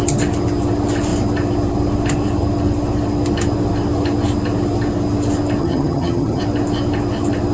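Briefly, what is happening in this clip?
Light typing on a System76 Oryx Pro laptop keyboard.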